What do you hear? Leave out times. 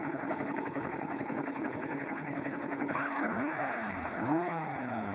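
Kawasaki motorcycle engines running.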